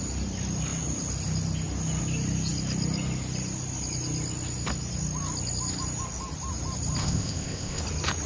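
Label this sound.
insects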